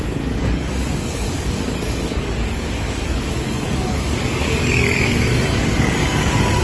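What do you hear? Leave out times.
Street traffic.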